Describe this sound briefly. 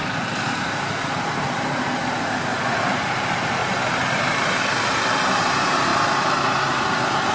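Several cars rolling slowly past at walking pace in a line, their engines running near idle, with tyre noise on the pavement.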